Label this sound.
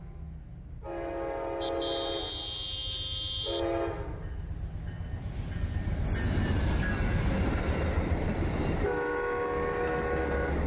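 passenger train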